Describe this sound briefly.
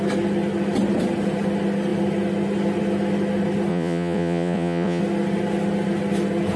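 Microwave oven running with a steady hum while reheating food.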